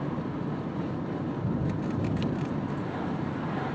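Steady road and engine noise inside a moving car's cabin, a low rumble with a few faint clicks.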